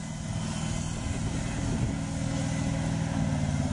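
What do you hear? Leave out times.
International paddle scraper's 573 turbo diesel V8 running under load as the machine drives, puffing black smoke.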